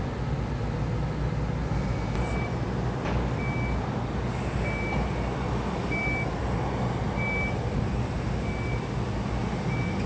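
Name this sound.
reversing alarm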